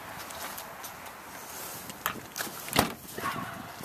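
Shuffling steps and handling noise over a steady background hiss, then one sharp thump about three seconds in: the rear liftgate of a 2012 Chevrolet Traverse being shut.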